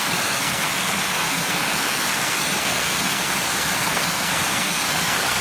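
Small woodland stream rushing over rocks, a steady, even rush of water.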